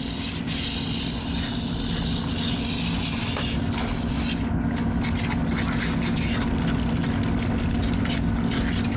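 Recirculating dog-bathing system running: a steady pump hum under the hiss of water spraying from a handheld nozzle into a dog's wet coat. About five seconds in the spray turns choppy, breaking up rapidly.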